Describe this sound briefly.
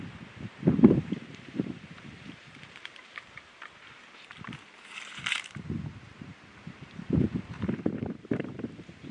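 Compound bow dry-fired with no arrow nocked.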